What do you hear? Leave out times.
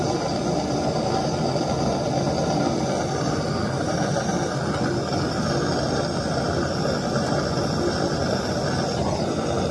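Hose-fed gas blowtorch burning with a steady hiss as its flame heats a copper pipe tee joint to solder it. A single short tap sounds late on.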